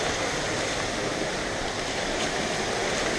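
Steady rushing of a forest waterfall cascading over rocks.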